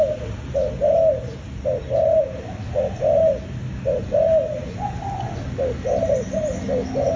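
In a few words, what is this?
dove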